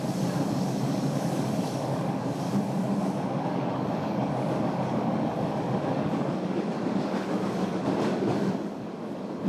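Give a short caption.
TTC subway train running through a tunnel at speed, heard from inside the car.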